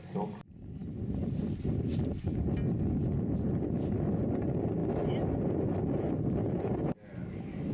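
Wind buffeting the camera microphone: a steady low rumble that starts abruptly just under half a second in and cuts off abruptly about a second before the end. A few words of a voice come just before it.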